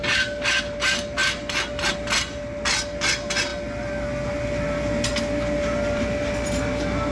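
Farrier's tool working a horse's hoof: about eleven quick, even strokes, roughly three a second, that stop about three and a half seconds in. A steady hum runs underneath.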